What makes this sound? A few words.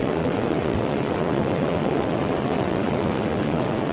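floodwater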